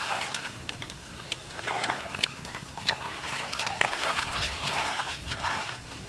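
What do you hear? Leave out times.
Irregular splashing and sloshing of shallow muddy water as hands grope through the mud and a metal basin is slid along the water's surface.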